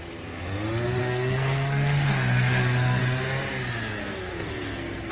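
A tractor's diesel engine running nearby. It revs up about half a second in, holds the higher speed, and drops back to a lower speed near the end.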